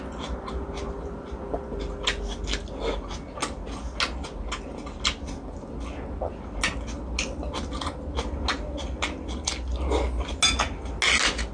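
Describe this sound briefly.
Eating sounds.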